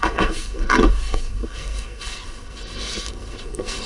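Hands handling tarot cards and small objects on a wooden tabletop: a few sharp taps and clacks in the first second or so, then quieter handling noise.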